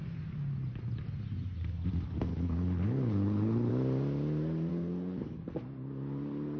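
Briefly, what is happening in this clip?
Rally car engine going through a stage.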